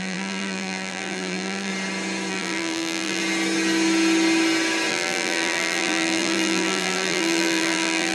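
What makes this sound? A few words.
turbine generator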